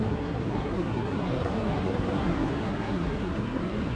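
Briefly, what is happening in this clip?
Ocean surf breaking and washing up a sandy beach in a steady rush, with wind buffeting the microphone.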